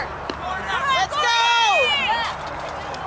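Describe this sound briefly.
Several people shouting and calling out, their voices overlapping in drawn-out calls.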